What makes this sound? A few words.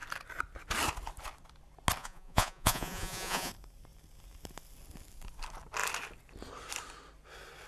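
rustling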